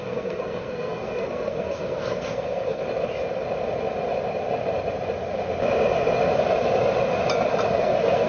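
Homemade stove burning waste cooking oil and machine oil, running with a steady roar and a faint high whine over it. The sound steps up louder about five and a half seconds in.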